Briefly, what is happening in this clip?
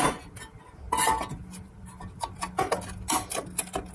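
Hand disassembly of a rusty pressed-steel toy truck cab: a screwdriver prying and scraping at the metal.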